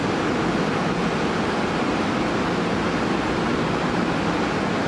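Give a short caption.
Hankyu 8300 series train rolling slowly into an underground station through the tunnel: a steady wheel-and-running noise.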